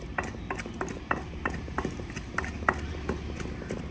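A pestle pounding a garlic, ginger and green-chilli masala in a kunda mortar, with sharp knocks about three times a second.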